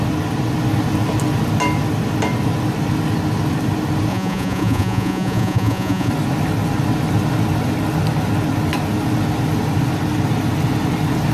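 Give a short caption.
Beef stew boiling hard in a pan under a steady low hum, with a few light clicks of a wooden spatula against the pan.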